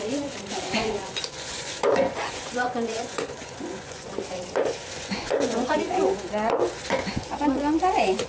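Cleaver chopping raw chicken on a wooden chopping block: sharp chops at irregular intervals of about a second, with a knife working meat and faint voices in the background.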